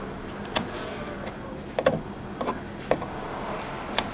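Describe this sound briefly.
Tiny knife tapping on a miniature wooden cutting board as thin slices of meat are cut: about a dozen small, sharp taps at an uneven pace.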